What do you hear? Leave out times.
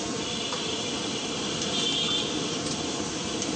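Potato sticks sizzling and bubbling in a large wok of deep-frying oil, a steady hiss.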